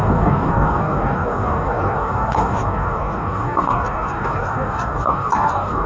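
Pickleball paddles striking a plastic ball in a rally: one sharp pop about two and a half seconds in, the loudest, then a quick pair of pops just after four seconds and two more near the end.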